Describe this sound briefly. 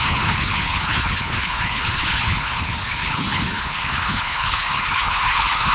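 Dassault Mirage 2000's single SNECMA M53 turbofan running at taxi power as the two-seat jet rolls past: a steady jet engine noise with a constant high whine over it.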